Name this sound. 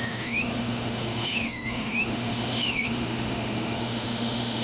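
nail drill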